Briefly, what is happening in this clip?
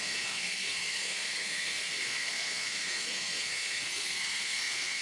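Train moving through the station: a steady high-pitched squeal holds over a loud hiss of rolling noise.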